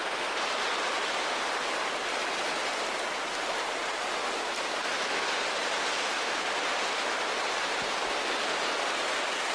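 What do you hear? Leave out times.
Sea waves washing.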